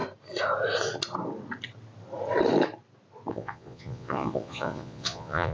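Close-miked chewing and wet mouth noises of a person eating rice and pork by hand, in short irregular bursts with sharp clicks.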